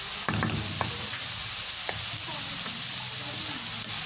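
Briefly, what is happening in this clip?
Diced carrot and onion sizzling in hot oil in a pan, a steady hiss, while a spatula stirs and scrapes them at intervals: the vegetables are being sautéed.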